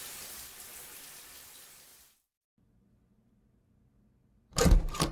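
Shower water running as an even hiss, fading and stopping about two and a half seconds in. Near the end, a quick cluster of loud clicks and knocks.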